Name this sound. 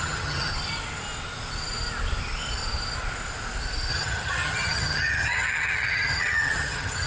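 rooster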